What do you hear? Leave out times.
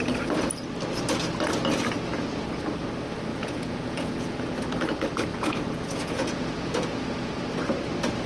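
Metal parts clinking and clattering as carburetors and a cable set are handled and set into a stainless-steel ultrasonic cleaner tank: scattered clicks and knocks in a few clusters, over a steady running hum.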